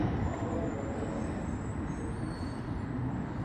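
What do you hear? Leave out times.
Road traffic.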